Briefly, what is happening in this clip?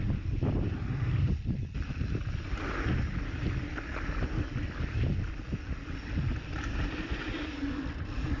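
Wind buffeting the microphone: a loud, rushing, ever-shifting rumble, heaviest in the low end.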